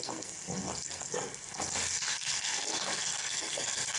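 Diced raw potatoes, freshly washed, going into hot mustard oil in a kadhai and sizzling, with small pops and crackles. The sizzle gets louder about one and a half seconds in as more pieces go in.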